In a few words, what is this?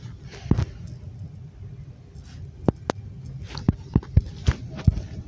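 knocks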